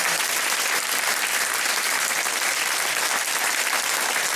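Studio audience applauding steadily, a dense even clapping that welcomes a guest.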